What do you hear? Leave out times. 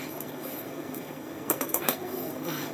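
Metal forks clicking and scraping against plastic food trays while noodles are eaten.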